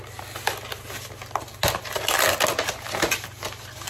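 Packaging being handled and crinkled by hand: scattered sharp crackles, with the loudest burst of crinkling about two and a half seconds in.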